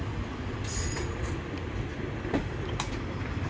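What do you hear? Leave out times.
Shosholoza Meyl passenger coaches rolling past, with a low rumble and wheels clicking over the rail joints.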